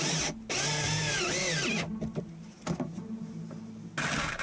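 Cordless drill driving screws: a short burst, then a run of over a second with its whine rising and falling as the trigger is worked, and another short burst near the end.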